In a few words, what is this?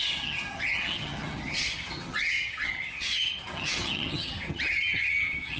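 cockatiel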